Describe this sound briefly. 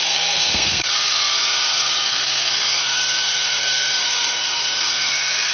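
Corded angle grinder with a cutting disc grinding a groove into a concrete floor. It starts suddenly and runs loud and steady.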